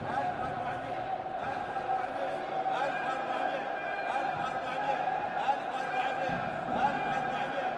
Every day at 5pm, the fish merchants display their catches in a circular space in the entrance of Souq Al Jubail. This recording is walking amongst the merchants as they shouted out their prices.